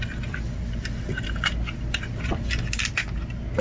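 Small plastic Lego bricks clicking against one another as loose pieces are picked through by hand. Scattered light clicks, a quick run of them about three seconds in, and two sharper clicks close together near the end.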